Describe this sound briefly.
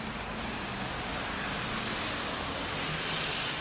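Steady road traffic passing close by on a city street: cars, a taxi and a van.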